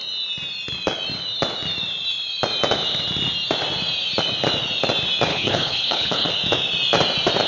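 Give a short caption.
Professional fireworks display.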